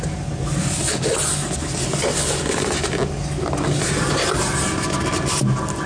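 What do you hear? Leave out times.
Hands handling a cardboard watch box: scraping of fingers on the box and a few light knocks as it is turned over and set down, over a steady background hum.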